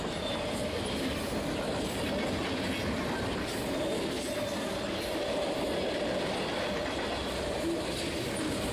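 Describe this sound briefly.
Freight train cars rolling past close by: a steady, loud rumble of steel wheels on rail with a faint thin squeal and a few brief knocks.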